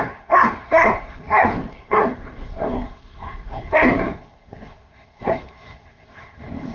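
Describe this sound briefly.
Sarplaninac and shar-pei dogs barking during rough play-fighting: short, sharp barks that come in quick runs of two to five.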